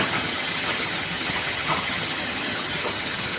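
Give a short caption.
Stir-fry vegetables sizzling in a hot pan.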